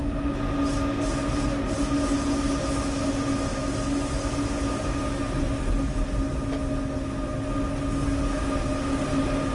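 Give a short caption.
Electric train running steadily, heard from the cab: a constant hum of a few held tones over a low rumble of the wheels.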